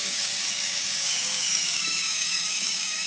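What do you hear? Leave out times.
K'nex roller coaster's small electric motors whining steadily as they drive the chain lift.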